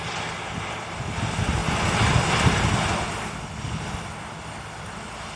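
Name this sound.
wind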